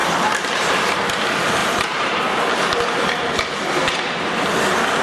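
Ice hockey skates scraping and carving across the ice, with several sharp clacks of sticks striking the puck and the ice.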